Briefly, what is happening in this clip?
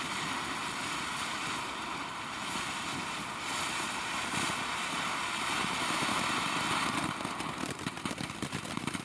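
Magic Fountain ground firework fountain burning: a steady loud hiss of spraying sparks with crackling all through it.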